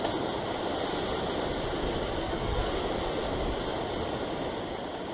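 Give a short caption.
Sea surf washing and surging against a rocky shore ledge.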